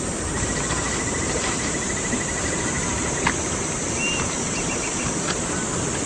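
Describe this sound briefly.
Outdoor insects.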